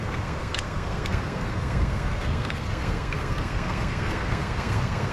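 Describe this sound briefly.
Steady rain heard from inside a workshop, a continuous hiss, with a few light metal clicks as bolts are fitted into connecting rods.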